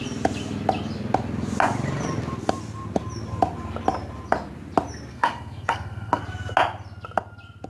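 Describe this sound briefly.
Cleaver chopping on a round wooden chopping block.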